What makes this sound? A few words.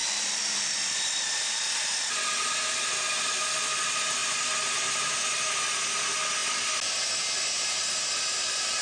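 woodworking tools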